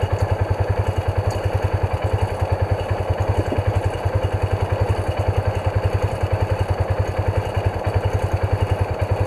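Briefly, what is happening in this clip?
Polaris side-by-side's engine idling: a steady low running sound with an even, rapid pulse.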